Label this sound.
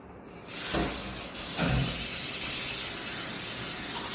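water tap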